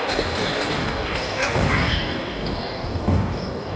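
Basketball game on a hardwood gym court: a ball bouncing in a few low thuds and sneakers giving short, high squeaks, in an echoing hall.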